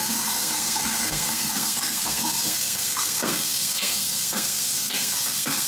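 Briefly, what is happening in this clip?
Kitchen sink faucet running steadily while hands are washed under the stream.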